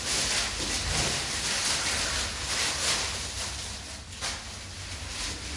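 Rustling and crinkling of plastic aprons, drapes and gauze being handled, loudest in the first few seconds and then quieter, over a low steady hum.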